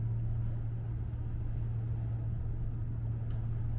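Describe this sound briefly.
Steady low drone of boat engines on the harbour water, unchanging in pitch, over a constant outdoor hiss.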